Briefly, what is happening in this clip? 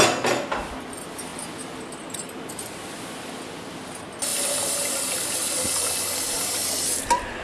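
Kitchen sounds: metal vessels clinking and being set down.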